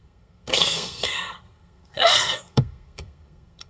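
A woman's sobbing: two breathy, gasping sobs about a second apart, put-on crying rather than real, followed by a short click.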